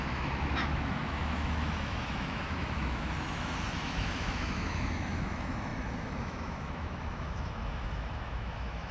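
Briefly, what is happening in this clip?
Steady hum of distant road traffic, even throughout.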